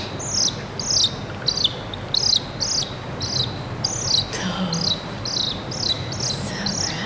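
Young mongoose giving a steady run of short, high-pitched chirps, each rising then falling, about two to three a second.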